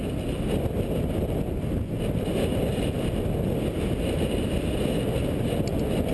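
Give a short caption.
Steady wind rush buffeting the microphone of a bicycle-mounted camera while riding at speed, a dense low rumble with no distinct events.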